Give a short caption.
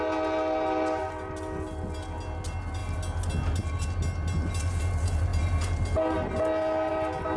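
Diesel locomotive CSX 4429 approaching a grade crossing, its engine rumbling low.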